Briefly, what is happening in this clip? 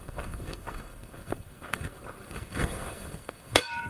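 A lidded metal cooking pot set down on a stone.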